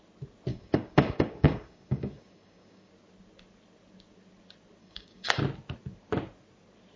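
Kitchen knife cutting peeled yam and striking a plastic cutting board: a quick run of six or seven sharp knocks about half a second in, then a short scrape and a few more knocks near the end.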